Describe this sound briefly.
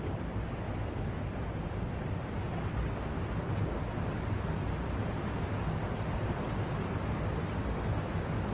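Mountain stream rushing over rocks in whitewater cascades, a steady even rush of water.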